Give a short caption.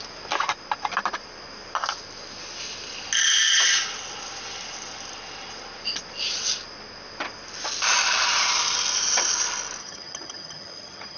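Small clicks, taps and rustles of food packaging and containers being handled on a table.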